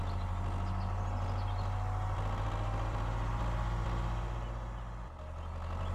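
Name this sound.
tractor engine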